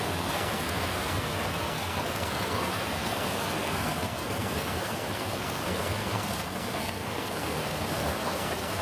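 Waterfall pouring down, a steady, very loud rush of water.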